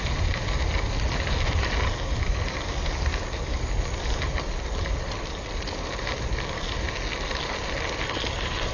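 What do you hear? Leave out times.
Bicycle tyres rolling over a gravel trail, a steady crunch of fine grit clicks, with low wind rumble on the microphone.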